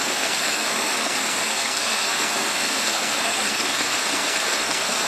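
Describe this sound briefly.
Greenhouse waterfall heard from right behind its falling curtain: a loud, steady rush and splash of water with little low rumble.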